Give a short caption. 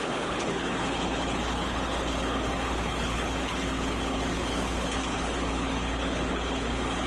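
Steady low drone of running diesel engines from fire apparatus, with a rumbling noise bed; the drone changes abruptly several times.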